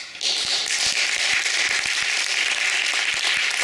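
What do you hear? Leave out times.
Audience applauding after a piano performance.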